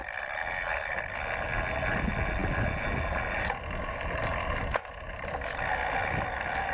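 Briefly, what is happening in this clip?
Downhill mountain bike riding down a dirt trail: continuous wind rush on the chest-mounted camera's microphone with rough rumble and rattle from the tyres and suspension over the ground, and a steady high hum throughout.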